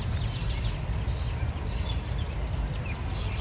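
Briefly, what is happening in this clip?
Small birds chirping and calling in quick, scattered notes over a steady low rumble of wind on the microphone.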